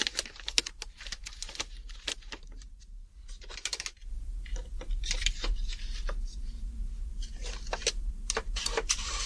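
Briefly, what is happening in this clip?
Close-miked crinkling and rustling of plastic snack packaging, full of small sharp crackles and taps.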